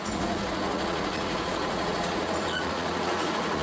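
Vehicle noise, a motor running steadily under an even hiss.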